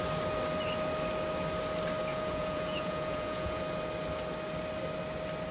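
Case IH tractor and its corn planter running steadily: a constant machine noise with a steady whine over it. About five and a half seconds in, the sound drops abruptly to a quieter level.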